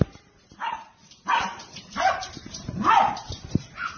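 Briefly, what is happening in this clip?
Small black dog barking in a quick series, about ten short barks, while it spins and jumps in play.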